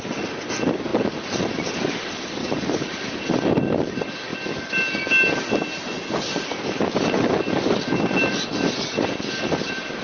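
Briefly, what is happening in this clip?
Ballast hopper cars of a rock train rolling past, wheels clacking over rail joints in irregular clusters over a steady rumble, with a faint steady high tone throughout.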